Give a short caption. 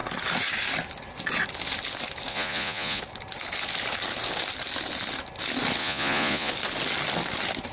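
Plastic packaging bags and paper crinkling and rustling as they are handled.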